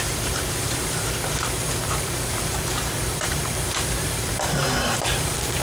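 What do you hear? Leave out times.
Scattered small clicks and taps from hands handling the opened radio's plastic case, circuit boards and wiring.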